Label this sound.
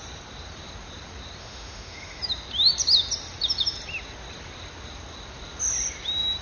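birds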